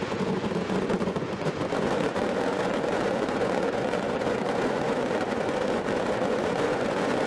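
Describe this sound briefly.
A fireworks barrage of many ground fountains and glittering crackle effects firing at once, making a very loud, steady roar of rushing sparks with no single bang standing out.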